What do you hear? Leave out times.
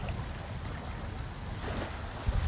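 Wind buffeting the microphone over small waves lapping at the water's edge.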